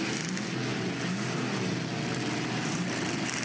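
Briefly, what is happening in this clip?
Rat rod engines running loudly and steadily.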